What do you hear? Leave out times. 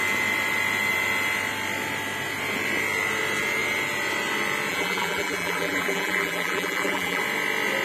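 Steady electric buzzing hum with a thin, high whine held at nearly one pitch over it.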